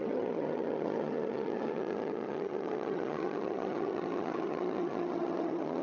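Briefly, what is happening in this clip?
Moscow metro train pulling into the station, its motors whining in a long falling pitch as it brakes, over wheel and rail noise.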